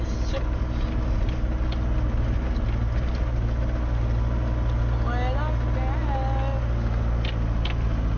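Van engine and tyre noise heard from inside the cab, a steady low rumble while driving over a rough dirt road, with a few knocks from the bumps.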